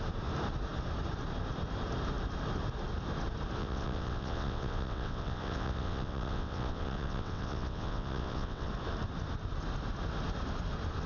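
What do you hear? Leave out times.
A road vehicle travelling at speed: a steady rush of wind on the microphone and road noise, strongest in the low end, with no breaks. A faint high whine drifts slowly in pitch through it.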